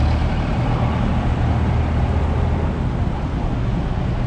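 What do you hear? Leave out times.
Steady low engine hum and road noise of a vehicle being driven on city streets, with traffic around it.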